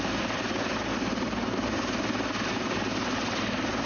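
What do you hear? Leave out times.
Eurocopter EC145 air-ambulance helicopter running on the ground with its main rotor turning: a loud, steady din of turbine and rotor that holds unchanged throughout.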